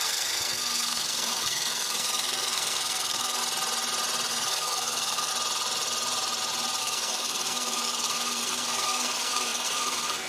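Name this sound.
cordless drill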